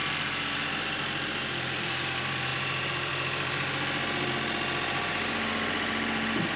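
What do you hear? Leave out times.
Compact diesel tractor engine running steadily.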